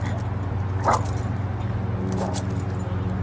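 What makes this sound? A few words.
dog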